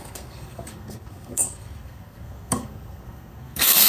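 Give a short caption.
A few light clicks and knocks of parts being handled.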